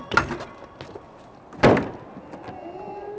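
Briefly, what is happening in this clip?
BMX bike on concrete.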